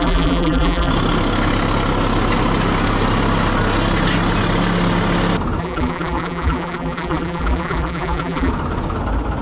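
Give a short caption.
Heavy diesel engine idling steadily with a low, even knock, its pitch and tone jumping abruptly a few times.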